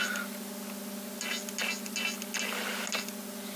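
Steady low hum with a few faint, scattered ticks.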